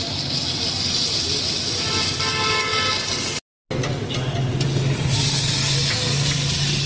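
Roadside food-stall noise: a steady high sizzling hiss from the flat steel griddle over traffic, with a vehicle horn sounding for about a second around one and a half seconds in. A low engine drone runs through the second half, and the sound drops out briefly just before the middle.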